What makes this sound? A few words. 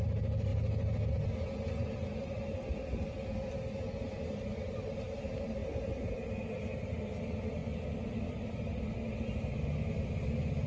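vehicle engine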